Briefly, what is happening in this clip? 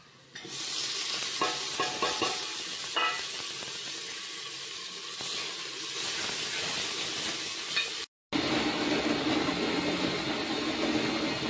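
Chopped tomato sizzling as it goes into hot oil in a pressure cooker, with a ladle clicking as it stirs.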